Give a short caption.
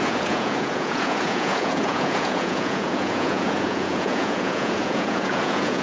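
Churning water and wind buffeting the microphone, a steady rushing noise with brief louder surges several times.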